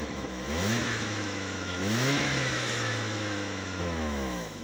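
Lada Priora's four-cylinder petrol engine revved from idle: the pitch climbs about a second in, rises higher at around two seconds, holds, then falls back toward idle near the end. The engine is being revved to check for oil-burning exhaust smoke after a piston-ring decoking treatment.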